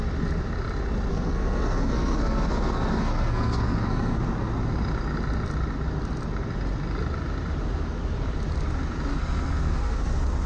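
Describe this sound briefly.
Steady low rumble of city traffic heard from a moving bicycle on a wet street.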